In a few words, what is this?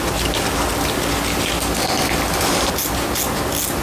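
scissors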